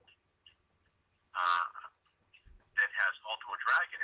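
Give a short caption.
A man talking over a telephone line, the voice thin and cut off in the highs, with brief pauses between phrases.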